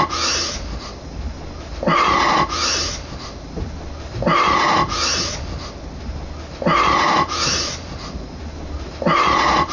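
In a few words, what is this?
snoring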